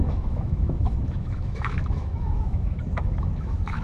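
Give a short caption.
Small wooden canoe being paddled.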